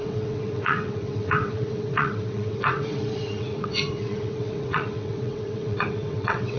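Knife chopping dragon fruit on a plastic cutting board: seven sharp knocks of the blade striking the board, spaced about half a second to two seconds apart. A steady low hum runs underneath.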